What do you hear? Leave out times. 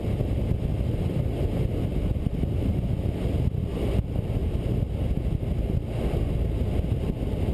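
Single-engine light aircraft's piston engine and propeller droning steadily, heard from inside the cockpit.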